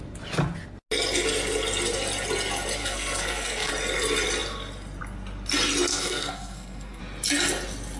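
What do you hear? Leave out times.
Toilet flushing.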